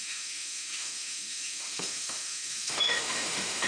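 Food sizzling in a frying pan: a steady high hiss that grows fuller about three seconds in, with two sharp clinks soon after.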